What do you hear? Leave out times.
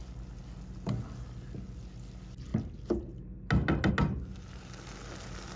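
Food frying in oil in a pan while a spoon stirs it, with five quick runs of four to six sharp taps of the utensil on the pan.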